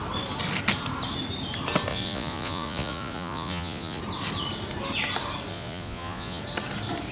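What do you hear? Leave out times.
Small birds chirping in short, repeated high calls over steady outdoor background noise.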